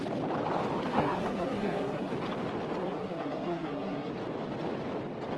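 Winter surf breaking and washing up a pebble beach: a steady, even rush of waves over shingle.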